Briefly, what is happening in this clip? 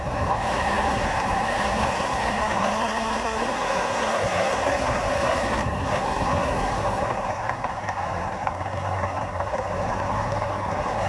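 Kawasaki Zephyr's air-cooled inline-four engine under way through bends, its pitch rising and falling with throttle and gear changes, with wind rushing over the microphone.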